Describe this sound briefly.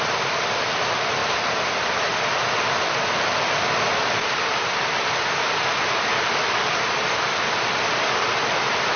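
Heavy rain falling steadily on a muddy yard and running off a thatched roof: a continuous, even hiss.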